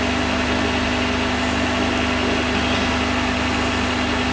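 Steady background hiss with a low, even hum: room tone, with no distinct event.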